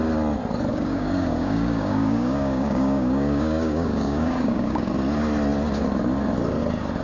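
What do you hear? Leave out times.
Enduro dirt bike engine revving hard and constantly changing.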